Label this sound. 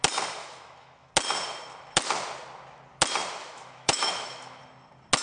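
pistol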